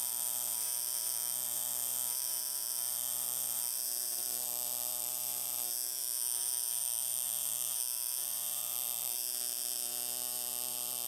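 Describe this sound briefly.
Electric coil tattoo machine buzzing steadily as its needle tattoos an identification number into a rat's tail.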